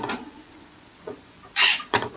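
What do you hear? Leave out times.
Small wooden toy ladder clicking and knocking against a wooden ladder and a plastic tray as a parrot carries and drags it. The taps come irregularly.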